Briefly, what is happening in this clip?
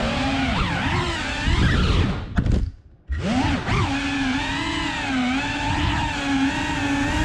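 FPV quadcopter's brushless motors and propellers whining, the pitch rising and falling with throttle.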